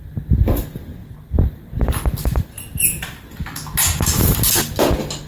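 Small plastic toy animal figures being picked up and set down on the floor one after another: irregular clicks and light knocks with some shuffling, busiest about three and a half seconds in.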